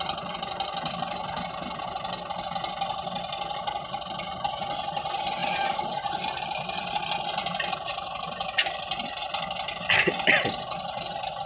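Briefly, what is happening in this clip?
Massey Ferguson 240 tractor's diesel engine running steadily.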